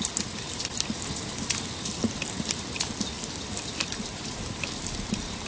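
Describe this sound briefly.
Steady rain falling. Many single drops hit a hard surface close by, giving dense sharp ticks and splats over an even hiss.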